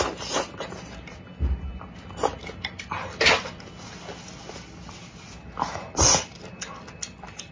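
Close-up eating sounds: noodles slurped from a spicy soup and chewed, in a string of short wet slurps and mouth noises, the loudest about halfway and three-quarters of the way through, with a soft low thump early on.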